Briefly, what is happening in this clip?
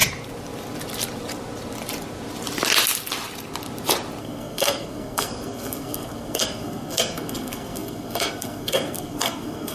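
Bead-filled orange slime being pressed and poked by hand, giving a string of sharp, irregular pops and clicks as air pockets burst, about ten in all.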